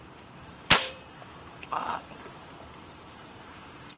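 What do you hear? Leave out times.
A single shot from a scoped air rifle, one sharp crack.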